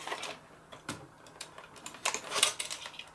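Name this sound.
marbles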